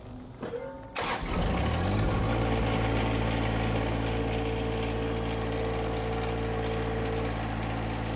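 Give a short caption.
John Deere 1025R subcompact tractor's three-cylinder diesel engine being started.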